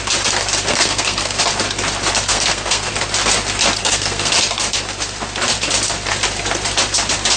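Hard rain on a shed's tin roof: a dense, irregular popping, with a steady low hum underneath.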